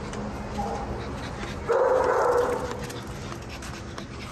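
A dog barks once, loudly, about two seconds in, the sound trailing off briefly.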